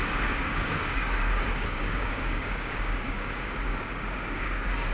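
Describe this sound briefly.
Motorcycle riding along a road: a steady rush of wind over the microphone with the engine running underneath.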